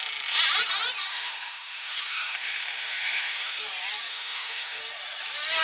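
Hands handling and fitting small aluminium engine parts, with light scraping, rustling and metal clicks. A brief clatter comes about half a second in.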